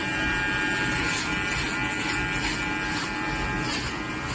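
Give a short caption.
Electric hair clippers buzzing steadily as they shave the hair from the back of a head.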